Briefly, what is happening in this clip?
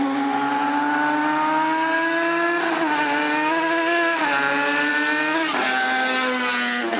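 Twin-cylinder two-stroke engine of a 4x4 riding mower, fitted with a single expansion-chamber pipe, revving under way.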